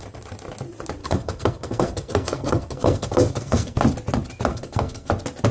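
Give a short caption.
Silver high-heeled pumps tapping rapidly on the bottom of a cardboard box.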